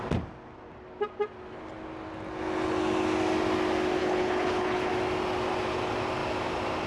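A car door of a 2018 Ford Edge Titanium shuts with a thud, followed by two quick horn chirps. About two and a half seconds in, a steady running whir with a low hum from the SUV's front end sets in and holds.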